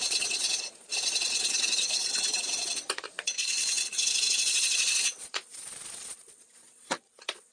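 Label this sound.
metal file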